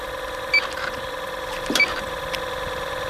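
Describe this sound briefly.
Electric trolling motor humming steadily.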